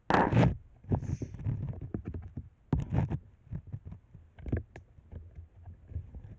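Rubbing, rustling and knocking right against the microphone as the recording device is handled and its lens covered. The loudest burst comes about half a second in, followed by irregular scrapes and sharp clicks.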